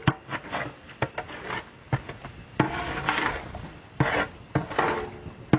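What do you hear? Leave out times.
Long-handled metal ladle scraping and knocking against a large metal cooking pot while masala and curd are stirred together.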